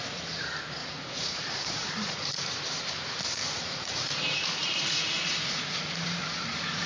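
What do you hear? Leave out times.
A sheet of A4 paper being handled and folded by hand: scattered sharp taps and crinkles as the folds are creased, over a steady background hiss and low hum.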